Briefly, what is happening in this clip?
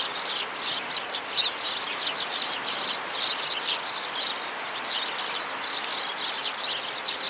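Many small birds chirping busily and continuously, their short calls overlapping, over a faint steady background noise.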